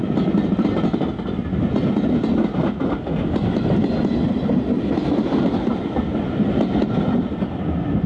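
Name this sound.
steam locomotive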